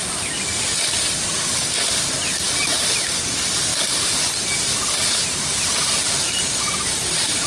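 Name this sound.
rice stalks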